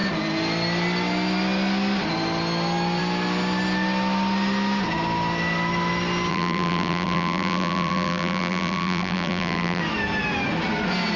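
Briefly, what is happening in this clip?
Porsche 991 GT3 Cup race car's flat-six engine, heard from inside the cabin, at full throttle. Its pitch climbs and drops back in quick steps at each upshift.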